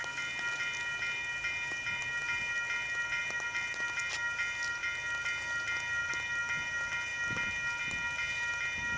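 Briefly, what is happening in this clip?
Railroad crossing signal bell ringing steadily in a fast repeating rhythm.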